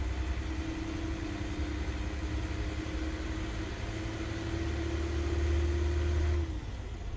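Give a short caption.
Dennis Trident double-decker bus heard from inside on the upper deck.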